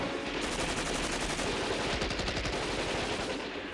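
Rapid bursts of automatic gunfire, many shots in quick succession, easing off near the end.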